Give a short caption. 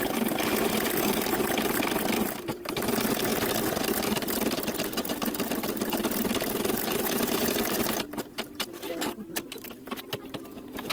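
Embroidery machine running and stitching, heard sped up as a steady fast machine sound.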